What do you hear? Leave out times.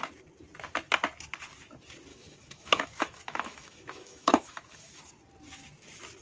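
Dry pressed sand crumbled between the fingers.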